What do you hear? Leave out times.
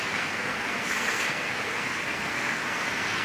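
Steady machinery din on a tyre factory floor lined with running presses.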